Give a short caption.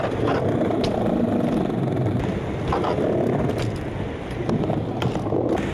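BMX bike rolling on concrete, its tyres rumbling in surges, with scattered sharp clacks and knocks.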